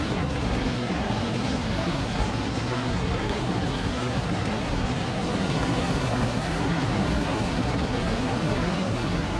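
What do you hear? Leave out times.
Combine harvester running steadily while harvesting soybeans, a loud, even machine drone with a constant low hum.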